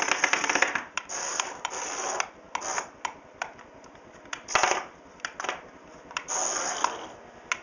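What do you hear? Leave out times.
A small remote-control stunt car's electric drive motors whir in repeated short bursts as it spins and flips on its wheels.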